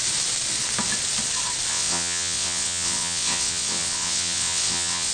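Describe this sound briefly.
Shrimp frying in a nonstick skillet: a steady sizzle, with scattered light clicks and scrapes as the shrimp are turned with a wooden spatula.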